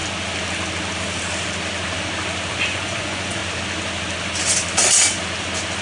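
Steady low hum and hiss of pots boiling hard on a stove, with a short clatter about four and a half seconds in.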